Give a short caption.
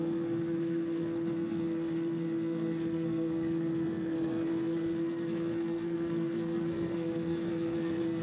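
Engine of heavy farm machinery running steadily, with a strong steady whine over its hum.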